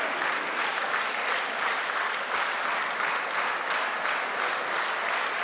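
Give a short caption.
Large audience applauding steadily, a dense continuous clapping.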